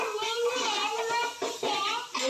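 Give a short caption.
A spoon stirring in a metal cooking pot, scraping and clinking against the pot several times, with people talking over it.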